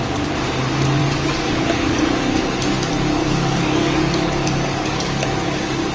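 A thin metal blade slicing into the foil pouch of a Xiaomi Mi lithium-ion polymer phone battery: a faint, steady scratchy crackle with scattered small clicks, over a steady low hum.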